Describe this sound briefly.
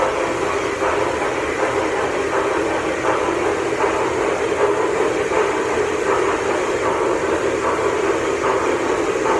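Lionel O scale Blue Comet model train running on three-rail track.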